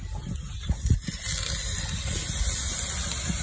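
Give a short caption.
Milk and rice simmering and bubbling in a clay pot over a wood fire, a steady hiss with a few faint crackles.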